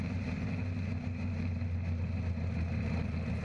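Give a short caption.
Engine of a Ford Popular drag car running at a fairly steady pitch as the car drives on, heard from inside its stripped cabin.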